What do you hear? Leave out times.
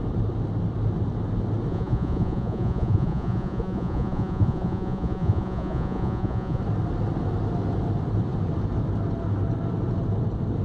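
Car cabin noise at motorway speed: a steady low drone of tyres, engine and wind heard from inside the car.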